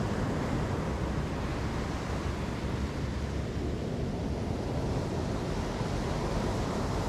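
Black Sea surf breaking close in and washing up a dark shingle beach: a steady rush of breaking waves and running foam.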